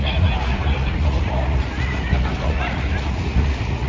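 Many men's voices talking and calling out over one another, none clear, over a low steady rumble.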